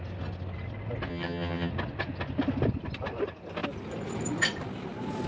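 Scattered light metal clicks and knocks from handling pistons at the cylinder bores of a Hino truck engine block, over a steady low rumble.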